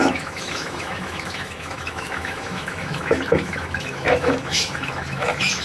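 The last of the water dripping and splashing from a plastic bucket onto wet sand: a few separate drips and splashes, the loudest about three and a half seconds in.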